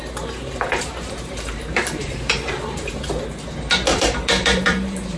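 A spoon stirring a thick cranberry jello mixture in a stainless steel pot: scattered clicks and scrapes of the spoon against the pot, busiest about three and a half to four and a half seconds in.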